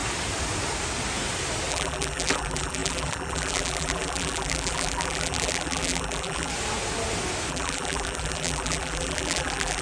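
Steady, even rushing noise with faint, indistinct voices in the distance and a single sharp click about two seconds in.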